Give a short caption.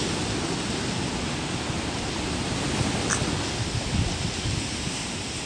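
Wind rumbling on the microphone over a steady outdoor noise haze.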